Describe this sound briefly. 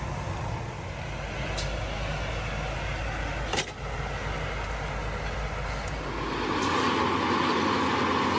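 Steady, loud mechanical roar of foundry machinery, with no voices.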